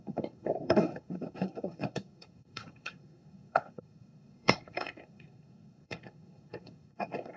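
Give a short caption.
Small metal parts of a model Stirling engine being handled and fitted together: scattered clicks and taps of metal on metal.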